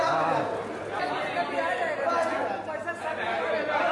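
Chatter of several voices talking over one another, with no clear words: photographers calling out on a red carpet.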